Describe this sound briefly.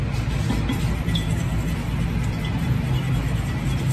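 Chopsticks beating a raw egg in a ceramic bowl.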